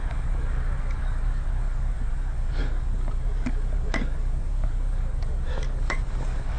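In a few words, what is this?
vegetation rustling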